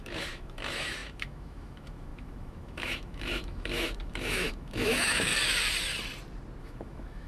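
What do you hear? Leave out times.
Stanley power drill boring a hole through a plastic motorcycle front MX fender, started in a series of short trigger bursts.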